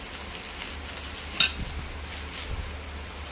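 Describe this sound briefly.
Metal cutlery on a ceramic plate as more rice is heaped on.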